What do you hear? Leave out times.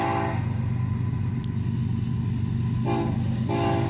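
Approaching Florida East Coast Railway freight led by two GE ES44C4 diesel locomotives: a low engine drone that grows steadily louder as the train nears.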